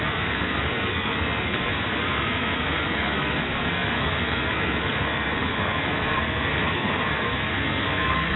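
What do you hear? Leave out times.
Steady rush of airflow heard inside a glider's closed cockpit in flight.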